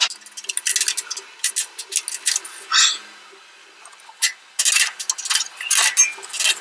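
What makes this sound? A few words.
wrench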